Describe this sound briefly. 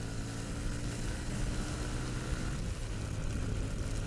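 Motorcycle engine running at a steady cruising speed on a wet road, over a rush of wind and tyre spray.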